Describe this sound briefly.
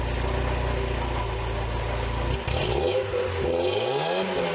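Skoda Felicia pickup's engine idling through a cheap home-made exhaust, revved up and let fall back several times.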